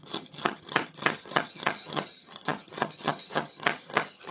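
Kitchen knife slicing a carrot into thin rounds on a wooden board: a steady run of sharp knocks of the blade on the board, about three a second, with a brief pause about halfway through.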